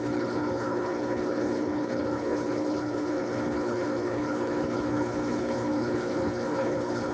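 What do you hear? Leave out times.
Boat motor running steadily at one even pitch, heard from on board the moving boat.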